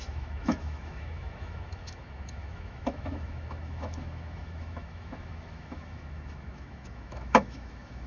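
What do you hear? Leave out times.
Phillips screwdriver turned by hand, driving screws into a plastic piece on a car's bare inner door frame. Scattered sharp clicks and knocks of the tool on metal and plastic.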